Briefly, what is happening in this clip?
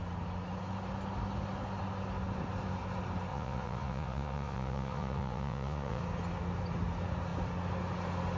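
Heavy diesel engine of earthmoving machinery running steadily.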